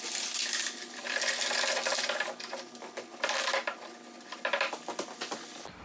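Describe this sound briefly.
Wooden tabletop loom being wound by hand: irregular clicking and knocking from the warp beam and its ratchet, with paper rustling as the warp threads wind on with paper between the layers.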